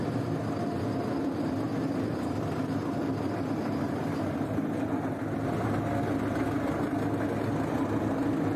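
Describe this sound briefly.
Electric carpet-scrubbing machine running steadily as it is pushed over a soaked, soapy rug, its motor-driven brush drum scrubbing the wet pile.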